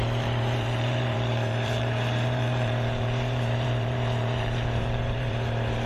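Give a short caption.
Mercedes-Benz MB Trac 1500's turbocharged six-cylinder diesel engine running hard under load as the tractor pulls the weight sledge. It runs at a steady pitch.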